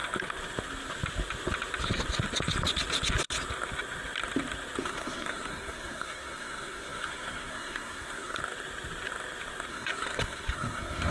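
Handling noise from a finger on a phone: irregular scratching and clicks, in two clusters, early and near the end, with faint hiss between.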